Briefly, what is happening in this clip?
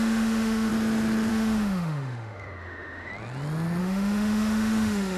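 Motor and propeller of a radio-controlled model airplane, heard up close from under the plane: a steady drone whose pitch rises and falls with the throttle.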